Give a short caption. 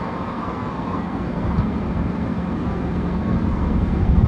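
Urban road traffic.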